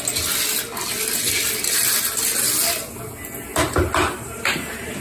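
Dry popcorn kernels poured from a measuring cup into the bowl of an R2-D2 popcorn popper, a faint steady rattle, followed a little after three seconds in by four sharp knocks.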